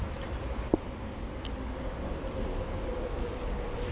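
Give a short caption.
Steady wind rumble on the microphone, with a faint whirring from a spinning reel as a hooked fish is reeled in against a bent rod.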